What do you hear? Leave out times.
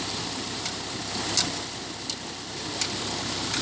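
Massey Ferguson 260 tractor's three-cylinder diesel engine running steadily under load, driving a tubewell water pump.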